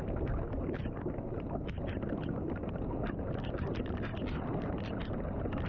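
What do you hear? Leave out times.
Severe thunderstorm wind of 70+ mph buffeting the microphone in a steady loud rush, with hailstones striking the ground and the camera as many sharp ticks.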